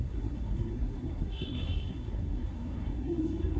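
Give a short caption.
Steady low rumble with a constant hum.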